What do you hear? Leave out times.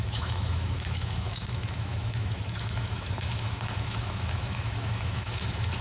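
Gram-flour-battered green chili rings deep-frying in hot oil: steady sizzling and bubbling with scattered sharp pops and crackles over a steady low hum.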